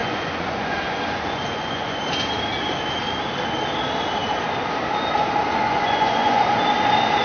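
JR Yamanote Line electric train running past on the tracks, its wheels squealing in thin high tones over a steady rumble. The rumble grows louder about five seconds in.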